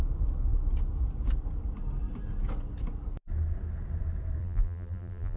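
Steady low road and engine rumble inside a moving car, picked up by a dashcam, with scattered faint ticks. About three and a half seconds in it cuts off briefly and a second car's rumble follows, with a thin, faint high steady tone over it.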